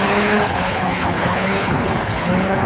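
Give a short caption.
Several motor scooter engines revving together, their pitches rising and falling and overlapping.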